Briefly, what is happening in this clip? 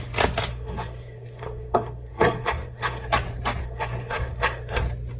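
Chef's knife chopping garlic on a wooden cutting board.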